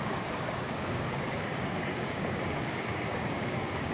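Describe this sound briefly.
A small brook running steadily over a shallow cascade, an even rush of water.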